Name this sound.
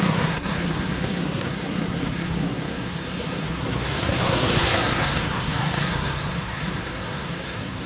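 engine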